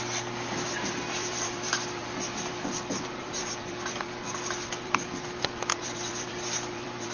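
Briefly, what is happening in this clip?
Dry-erase marker writing on a whiteboard: faint, short rubbing strokes with a few sharp ticks as the tip touches down and lifts.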